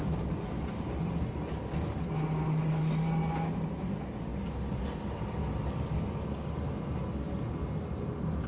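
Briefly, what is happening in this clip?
Toden Arakawa Line streetcar heard from inside the passenger cabin as it runs and draws into a stop: a steady low rumble and hum of the motors and wheels on the rails.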